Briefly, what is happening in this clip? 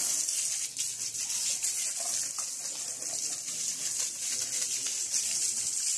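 A steady stream of water from a hose splashing and hissing against a motorcycle's mudguard, engine and frame as it is washed down.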